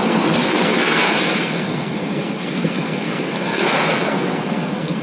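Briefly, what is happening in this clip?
Small waves breaking and washing up a shingle beach.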